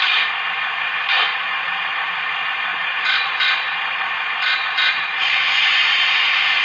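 Class 165 DCC sound chip playing through the model train's small loudspeaker: a steady thin hiss with no low end, broken by short sharp clicks, two single ones and then two quick pairs. The hiss grows a little louder near the end.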